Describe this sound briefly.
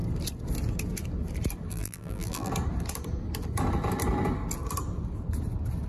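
Tie-down straps being ratcheted and buckled over a steel wire-filled farm gate in a pickup bed: an irregular run of metal clicks and rattles.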